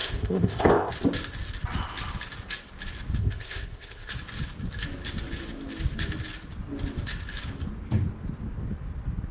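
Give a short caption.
Rapid clicking and clacking of a 3x3 speed cube being turned by hand.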